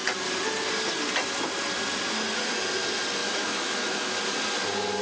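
CNC turning center machining a steel driver-bit blank: a steady hiss of cutting and machine noise with a faint whine and a few light clicks.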